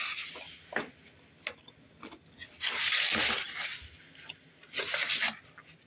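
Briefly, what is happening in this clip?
Pages of a hardcover book being turned by hand: four short papery swishes and rustles.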